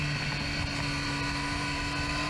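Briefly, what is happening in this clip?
Onboard sound of a Triumph Street Triple R's inline three-cylinder engine lapping a race track.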